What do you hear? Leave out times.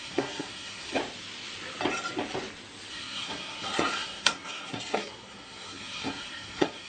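Onions and capsicum sizzling in a metal kadai while a metal spatula stirs and scrapes them, clinking against the pan, with the stir-fry almost done.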